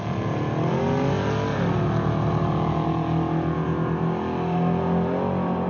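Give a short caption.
Drag race car engines revving and accelerating hard, their pitch rising and falling several times, with abrupt breaks between short stretches.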